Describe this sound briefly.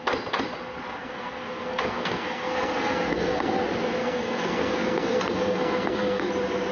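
A Kintetsu 22000 series electric train pulls into the station and passes close by. Its wheels click over rail joints and points.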